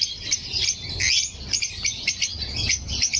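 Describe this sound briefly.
A flock of caged lovebirds chirping and chattering without a break, many high, rapid calls overlapping.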